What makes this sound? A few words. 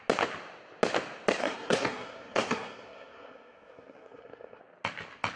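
firework cake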